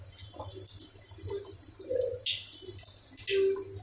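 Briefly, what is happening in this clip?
Egg-and-flour batter frying in hot oil in a karai: a quiet sizzle with many scattered crackles and pops. Short, lower scraping and stirring sounds from the spatula working in the pan come and go.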